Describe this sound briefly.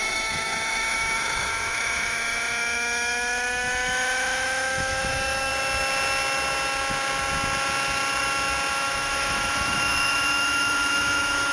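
Nitro RC helicopter in flight: a T-Rex 600 with an O.S. 50 Hyper two-stroke glow engine and Hatori performance muffler, giving a steady high engine whine mixed with the rotor.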